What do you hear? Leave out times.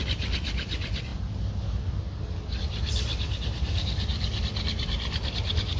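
Wooden hand-drill spindle spun between the palms against a pine hearth board to make a friction fire: a fast, scratchy wood-on-wood rubbing.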